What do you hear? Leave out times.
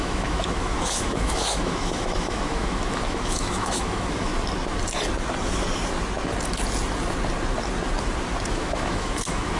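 Wet mouth sounds of eating soft green cream cake from a spoon, picked up close by a clip-on microphone: scattered lip smacks and chewing.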